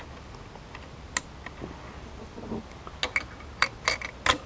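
Sharp metallic clicks of cartridges being pushed by finger, one at a time, into the Lebel Model 1886/93 rifle's tube magazine through its open action. There is a single click about a second in, then a quick run of clicks in the last two seconds.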